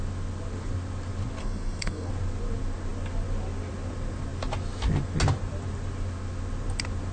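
Computer mouse clicks: single sharp clicks a couple of seconds apart, with a quick run of clicks and a heavier knock about five seconds in, over a steady low hum.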